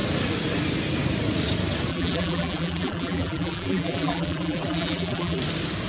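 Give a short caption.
Steady outdoor background noise of road traffic with indistinct voices, and two short high chirps.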